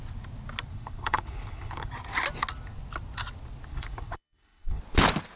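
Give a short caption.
Shotgun shells being pushed into a semi-automatic shotgun's magazine through the loading port, a series of sharp metallic clicks.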